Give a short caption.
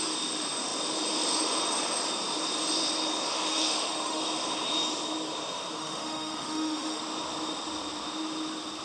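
Jet engines of a FedEx three-engined wide-body freighter running at taxi power: a steady whine over a low hum that swells a little now and then as the jet rolls and turns.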